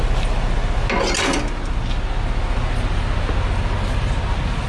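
Diesel engine idling steadily in a low rumble, with a short scraping clatter a little over a second in.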